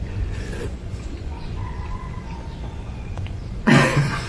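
A quiet stretch with a faint thin whine in the middle, then people suddenly burst out laughing near the end.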